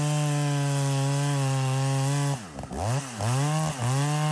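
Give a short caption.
Vintage Jonsered 920 two-stroke chainsaw revved in a string of quick throttle blips.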